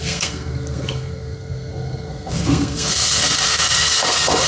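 Batter going into a hot pan of ghee, which starts sizzling steadily about three seconds in, after a few light clicks of a utensil.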